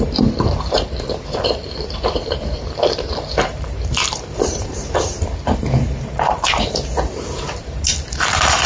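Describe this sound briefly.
Close-up mouth sounds of a person eating spaghetti and garlic bread.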